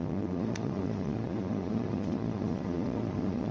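Steady cabin noise of a jet airliner in flight, heard inside the cabin at a window seat over the wing: an even, low rush of engine and airflow noise that does not change.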